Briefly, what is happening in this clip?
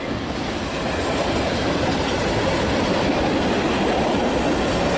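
A long freight train rolls past: tank cars, covered hoppers and double-stack container cars rumble along the track.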